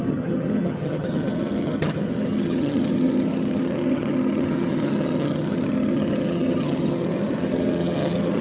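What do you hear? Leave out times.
Modified-class pulling tractor's engine running flat out under load as it drags the weight sled, the pitch wavering up and down, with a few sharp cracks along the way.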